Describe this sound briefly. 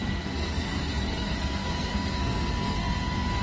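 Loud, steady cabin noise inside a Navy helicopter in flight: engine and rotor noise with a constant high whine running through it.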